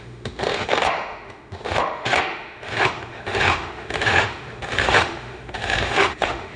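A chef's knife dicing an onion on a wooden cutting board: a string of crisp cuts, each a crunch through the onion ending in a knock of the blade on the board, at an uneven pace of one or two a second.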